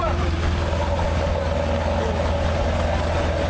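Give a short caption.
Steady, loud low machinery hum, with voices and some gliding pitched calls over it.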